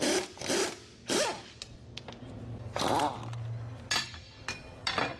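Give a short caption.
A string of sharp metal clanks and ringing clinks, about a dozen in all, from steel track-pad bolts and nuts being tossed onto a pile and knocked about with tools. The later ringing knocks come from working loose a bolt stuck inside a socket.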